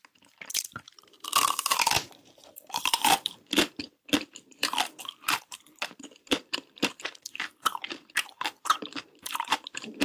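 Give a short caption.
Close-miked bites into a frozen chocolate ice cream bar.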